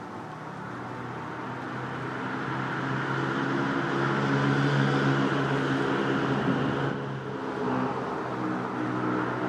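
A motor engine hums steadily, growing louder to a peak about halfway through, easing briefly, then running on.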